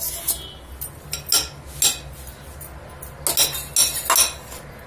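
Metal spoon scraping thick cream out of a bowl and knocking against the bowl rims: a series of about seven sharp clinks, in two clusters, with quiet scraping between them.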